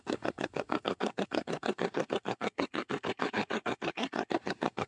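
Hack Shack spirit box (a hacked radio sweeping through stations) chopping rapidly through static, a fast even stutter of about eight or nine short bursts a second.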